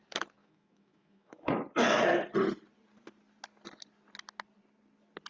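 A person coughs once, loudly, about one and a half seconds in, followed by a few small clicks and rustles over a faint steady hum.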